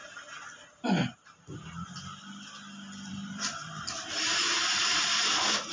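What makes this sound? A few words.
electric drill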